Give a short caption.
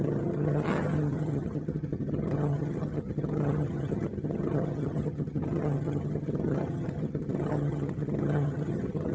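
Yamaha R3's parallel-twin engine running through a newly fitted Akrapovic full-system exhaust, idling with repeated throttle blips, the revs rising and falling again and again. The revs are kept off the top end while the new system is fresh.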